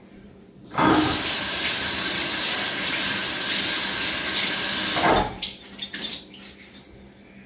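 Kitchen sink faucet running steadily for about four and a half seconds while a dish towel is soaked with cold water, then shut off; a few faint knocks follow.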